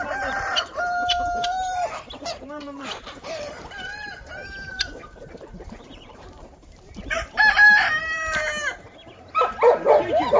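Rooster crowing three times, each crow a long call held steady, the third the loudest, over hens clucking. Near the end a dog breaks in with a run of yips and whines.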